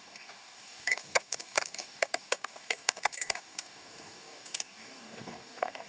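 Metal shovel striking stony soil while digging: a quick, irregular run of sharp clinks, a few ringing briefly, softer and sparser near the end.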